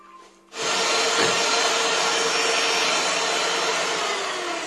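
Electric hand mixer switched on about a second in, its beaters whirring steadily through egg-yolk batter in a ceramic bowl. Near the end it is switched off and the motor winds down with a falling whine.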